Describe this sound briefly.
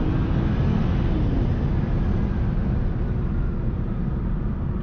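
BMW N54 twin-turbo straight-six pulling hard under throttle, heard from inside the cabin.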